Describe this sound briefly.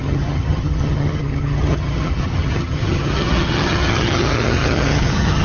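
Heavy wind rumble on the camera microphone of a moving bicycle.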